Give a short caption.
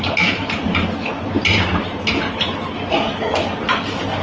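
Chopsticks and a spoon clinking against ceramic bowls and a plate during a meal.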